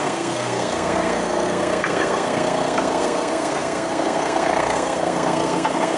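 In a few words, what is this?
water pump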